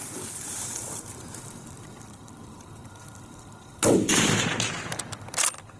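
A single rifle shot from a Schmidt-Rubin 1889 firing a GP90/23 reload, about three and a half seconds in, dying away over about a second. A sharp metallic click follows about a second and a half later.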